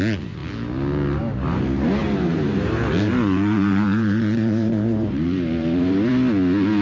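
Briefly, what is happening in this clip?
Kawasaki motocross bike engine revving hard on a dirt track, the pitch climbing and dropping over and over as the rider works the throttle and gears.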